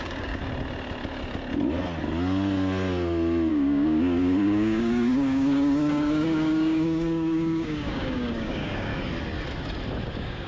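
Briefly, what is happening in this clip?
Husqvarna TE 300 Pro two-stroke single-cylinder enduro motorcycle being ridden, its engine revving up hard in three bursts.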